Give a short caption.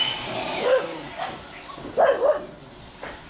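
A dog barking.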